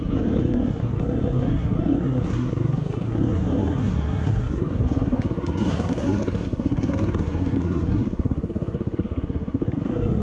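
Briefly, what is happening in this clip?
Enduro dirt bike engine, heard close up from on board, revving up and down as it is ridden along a rough trail, with a few sharp knocks and rattles from the bike over the ground.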